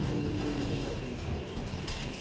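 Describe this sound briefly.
Interior of a 2012 NABI 416.15 transit bus: the engine's steady low drone heard from the rear seats.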